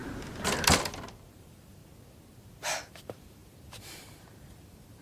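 A glass-paned wooden door being pulled shut, with a knock about half a second in. After it come a soft breath-like hiss and a few faint clicks.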